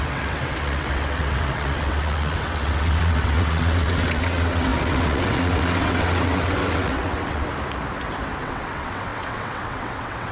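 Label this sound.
car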